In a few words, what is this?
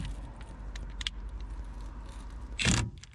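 impact wrench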